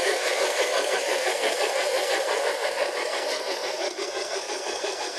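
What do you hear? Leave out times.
P-SB11 spirit box sweeping through radio frequencies: a steady hiss of radio static, chopped into a fast, even rhythm by the sweep.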